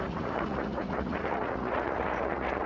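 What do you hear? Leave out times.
Running noise of a moving vehicle carrying the camera, with wind buffeting the microphone.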